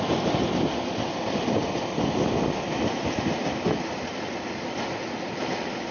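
Wind gusting over the microphone through an open semi-truck cab window, an uneven rushing, with the truck's diesel engine idling underneath.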